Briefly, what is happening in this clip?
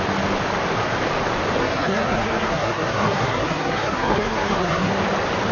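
Steady rushing of sea water, an even hiss without pitch, with faint low tones coming and going beneath it.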